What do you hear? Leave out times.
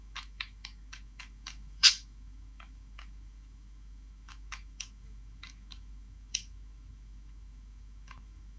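Budgerigar's beak clicking and tapping as it nibbles at a bare toe: irregular small ticks.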